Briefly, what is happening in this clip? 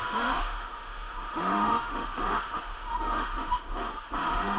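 Yamaha YZ125's single-cylinder two-stroke engine under riding load.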